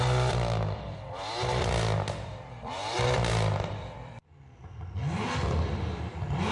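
BMW M2 F87's turbocharged inline-six revved through an Fi Exhaust full valved exhaust system: repeated quick throttle blips, each rising and falling in pitch, about one a second. The sound cuts out abruptly about halfway, then the revving picks up again.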